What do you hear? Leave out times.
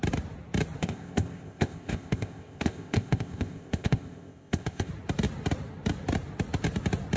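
Vedikettu fireworks barrage: a dense, rapid string of firecracker bangs and aerial shell bursts that runs almost without pause.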